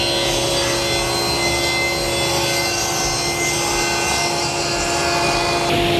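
Sliding table saw running and ripping a spruce panel, the blade cutting steadily through the wood.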